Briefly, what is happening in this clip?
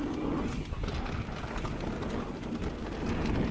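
Mountain bike riding down dirt singletrack: continuous tyre rolling noise with the bike clattering and rattling over bumps and roots.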